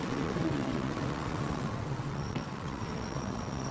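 Steady street traffic noise, with one sharp click about two and a half seconds in and a thin high tone in the last second.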